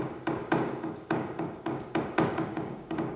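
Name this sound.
window sash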